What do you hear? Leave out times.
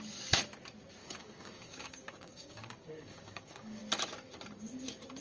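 Simpex tripod's plastic clamps and aluminium legs clicking and knocking as they are handled and adjusted: a few sharp clicks.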